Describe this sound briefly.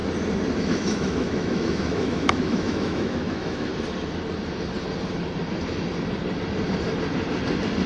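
Norfolk Southern freight train's cars rolling through a grade crossing, heard from inside a car.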